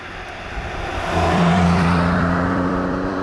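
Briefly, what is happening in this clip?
Ford Fiesta ST Mk8's 1.5-litre turbocharged three-cylinder engine heard from outside as the car accelerates past. The engine note climbs and drops in steps with each gear change, in several separate passes with sudden cuts between them.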